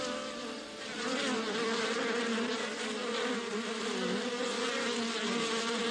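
Swarm of bees buzzing, several wavering buzz tones overlapping, growing louder about a second in.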